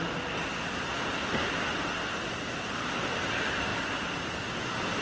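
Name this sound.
rowing machine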